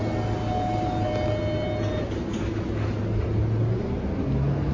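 Scania K230UB city bus's nine-litre five-cylinder diesel engine and drivetrain heard from inside the cabin while the bus drives, a steady low drone that steps up in pitch about four seconds in.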